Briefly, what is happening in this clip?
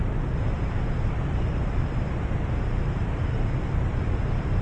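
Steady hiss with a low rumble underneath, the self-noise of a trail camera's built-in microphone, with a faint high tone breaking on and off.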